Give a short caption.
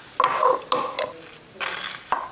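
A table knife scraping across crisp toast in short scratchy strokes, spreading butter and strawberry jam, with a few sharp clicks and clinks of a metal screw lid and the knife against a glass jam jar.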